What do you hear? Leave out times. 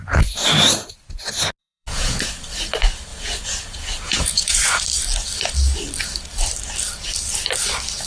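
Close-miked fingers rubbing and pressing around the ear of a mannequin head, giving dense crackly rubbing strokes.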